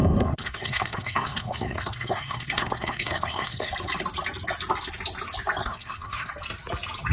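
Coolant draining out of a 1988 Ford Mustang GT's cooling system, a faint steady trickle splashing into a plastic drain pan.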